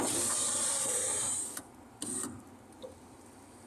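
A car's electric window motor runs steadily for about a second and a half as the side window is wound up. A click and a short knock follow.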